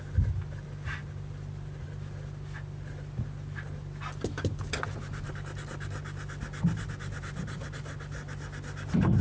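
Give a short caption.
Graphite pencil scratching and rubbing on sketchbook paper in short, scattered strokes, over a steady low hum.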